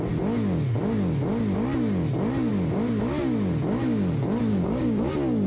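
A 2017 Suzuki Hayabusa's 1340 cc inline-four is revved in quick, repeated throttle blips, about two a second, each rising and falling in pitch. It sounds through an aftermarket TBR (Two Brothers Racing) Silver Series carbon slip-on exhaust.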